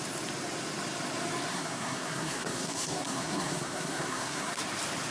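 Steady background hum with two sharp crackles of dry leaves, about two seconds apart, as macaques handle and shift in the leaf litter.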